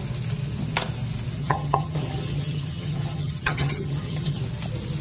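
A large knife knocks sharply on a wooden cutting board, about five times, as grilled kokoreç is sliced and chopped. Under the knocks are a steady low hum and a sizzling haze.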